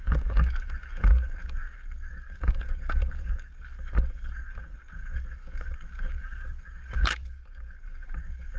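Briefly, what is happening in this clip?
A Scott Gambler downhill mountain bike descending a rough dirt trail, heard from a helmet-mounted camera. There is a constant rough rumble from the tyres and the bumps, a steady higher whirr, and frequent sharp knocks and clatter as the bike hits the uneven ground.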